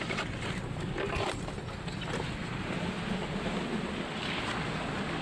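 3rd-generation Toyota Tacoma driving along a dirt trail: steady engine and tyre noise with wind buffeting the microphone, and two sharp knocks about a second in.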